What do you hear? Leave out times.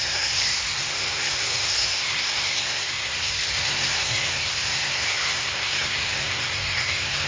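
Model EF66-100 locomotive with its 12 ft container wagons running on model track: a steady faint hiss of wheels and running gear.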